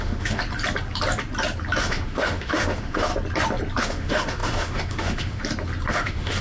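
Golden retriever lapping water, a run of short wet laps at about three a second.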